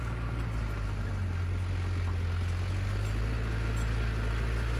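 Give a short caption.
Small crawler bulldozer's diesel engine running steadily as the dozer pushes soil.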